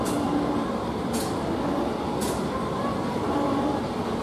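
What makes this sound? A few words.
train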